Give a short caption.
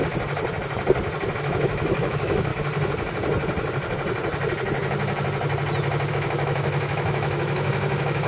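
A boat's motor running steadily and not hard, driving the boat along: a constant low, even hum with vibration.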